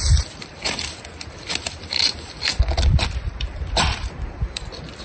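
Dry tinder of hanging lichen, dead needles and twigs handled and pressed together by hand, crinkling and snapping in small irregular crackles.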